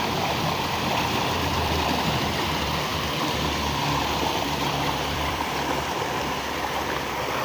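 Shallow mountain river rushing over rocks and a boulder, a steady, unbroken water noise.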